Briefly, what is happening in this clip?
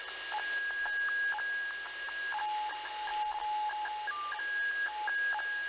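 Shortwave radiofax (HF fax) signal received through a web SDR.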